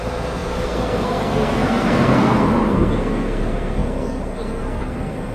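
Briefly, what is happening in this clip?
A vehicle passing by.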